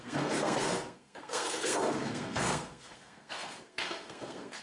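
Kitchen utensils and dishes being handled: several scraping and clattering stretches with a couple of sharp knocks.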